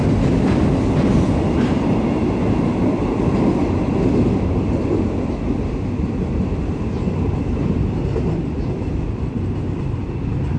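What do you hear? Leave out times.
A diesel-hauled container freight train passing through a station.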